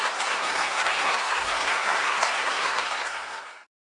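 Audience applauding, steady clapping that fades out and cuts off just before the end.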